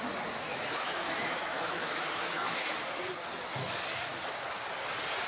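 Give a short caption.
Electric radio-controlled off-road cars racing on an indoor track: several high motor whines rising and falling in pitch as the cars speed up and slow down.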